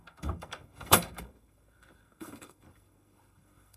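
A door being shut: a couple of knocks, then a sharp click and thud about a second in, and a lighter knock a second and a half later.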